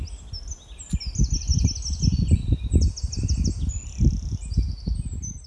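Small birds singing in quick runs of high, rapidly repeated chirps, over gusts of wind buffeting the microphone that are the loudest sound. Both cut off suddenly near the end.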